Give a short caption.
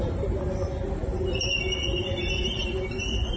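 Insects droning steadily at a high pitch.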